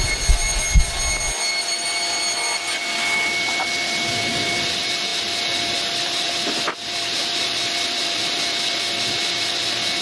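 Steady machine noise, an even whoosh with faint steady tones, that dips briefly about seven seconds in; a light knock about a second in.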